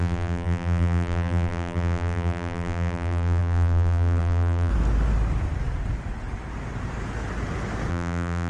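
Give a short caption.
2015 Lennox T-Class 5-ton central air conditioner condenser running in cool mode: a steady whoosh of its fan with a heavy low rumble of the outlet air on the microphone near the top grille.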